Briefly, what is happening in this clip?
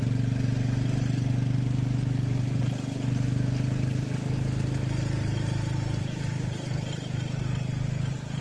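Motorbike tuk-tuk's motorcycle engine running with a steady low drone, heard from the passenger trailer.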